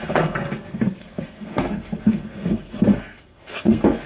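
Handling noise: irregular rustling, scrapes and knocks as a chunky sneaker is fetched and picked up, with louder knocks about three and four seconds in.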